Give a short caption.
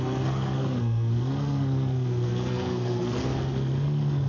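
Jet ski engine running at speed over a steady rushing hiss.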